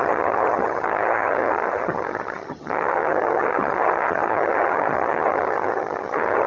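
Dense, continuous crackle of massed gunfire on an old battle-film soundtrack, thin and narrow in tone. It fades and cuts back in abruptly a few times.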